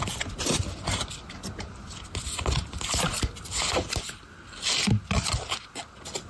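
A stack of 1992-93 Upper Deck hockey cards flipped through by hand, each card slid off the front of the stack and onto the back: faint, irregular scrapes and flicks of card stock.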